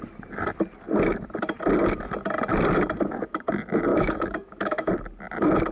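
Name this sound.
dirt bike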